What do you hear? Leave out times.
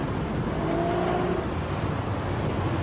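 Steady car and traffic noise with a low engine hum.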